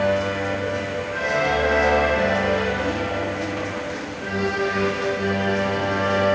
tunnel below river Spree, pedestrians and cyclists crossing, tunnel ambience, an old man playing the accordion
(Sony PCM D50, Primo EM172)